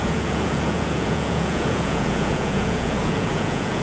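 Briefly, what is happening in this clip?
Floodwater rushing through a breach in an earthen embankment: loud, steady, churning water noise that starts abruptly a moment in.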